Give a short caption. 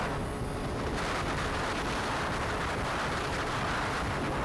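Yamaha underbone motorcycle at high speed, its engine buried under heavy wind buffeting on a handlebar-mounted camera microphone. Loud, steady and distorted, with no clear engine note.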